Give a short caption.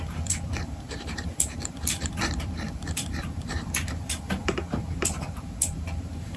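Zebra G steel dip pen nib scratching across sketchbook paper as letters are written.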